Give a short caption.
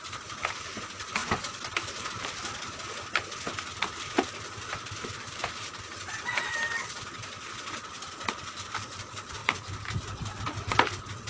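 Floor being wiped with a flat microfibre mop: scattered light knocks and taps of the mop head and pole, over a steady thin high tone.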